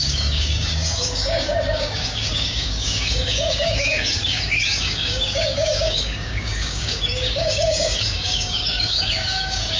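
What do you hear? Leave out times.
Evening chorus of many small birds chirping densely and without pause.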